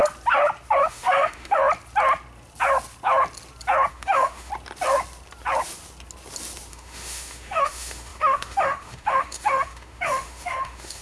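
Trailing beagles giving voice on a scent line: a run of quick, evenly spaced barks, about three a second, breaking off for a couple of seconds midway and then picking up again.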